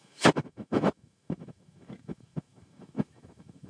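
Two loud thumps about half a second apart near the start, then lighter, irregular knocks and scratches: footfalls and handling noise picked up by a hand-held iPad's microphone while walking.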